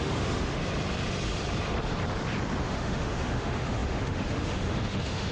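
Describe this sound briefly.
Sodi kart's engine running at speed from an onboard microphone, its revs rising and falling several times through the corners, under heavy wind rush on the microphone.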